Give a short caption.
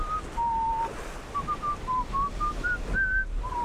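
A person whistling a slow tune in single clear notes that step up and down, over steady surf washing against jetty rocks and wind noise on the microphone.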